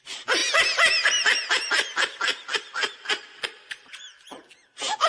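A high-pitched laugh, a quick run of short pulses that slows and fades about four seconds in, then starts again near the end.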